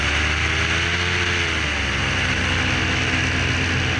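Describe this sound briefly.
Parajet V3 paramotor's two-stroke engine and propeller running in flight, the pitch climbing and falling a few times as the throttle is worked.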